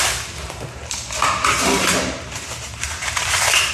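Clear plastic wrapping crinkling and tearing in short separate bursts as it is cut and pulled off a crankshaft.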